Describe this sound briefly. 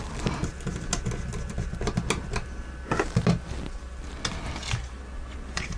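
Small clicks, taps and knocks of hand tools and the hair straightener's plastic casing being picked up and set down on a workbench mat during a search for screws.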